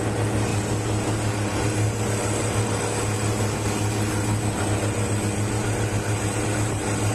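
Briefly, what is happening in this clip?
Speedboat engine running steadily with wind and water noise.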